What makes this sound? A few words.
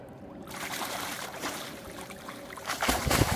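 water splashing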